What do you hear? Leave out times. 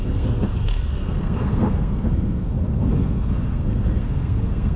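Wind buffeting the microphone of a camera riding on a moving bicycle: a steady loud rumble, with a few short knocks.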